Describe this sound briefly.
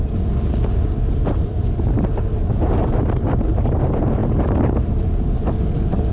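Wind rushing over a bike-mounted action camera's microphone with a constant low road rumble from a fixed-gear bicycle rolling over cracked asphalt.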